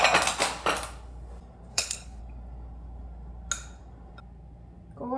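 Ceramic plates and metal forks being set down on a tabletop: a quick run of clinks and clatters, then two single clinks. A short, steady, pitched hum sounds near the end.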